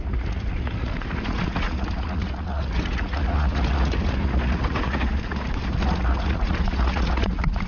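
Mountain bike running fast down a rocky, loose trail: tyres crunching over stones and the bike clattering with constant small knocks. A deep wind rumble on the microphone runs under it.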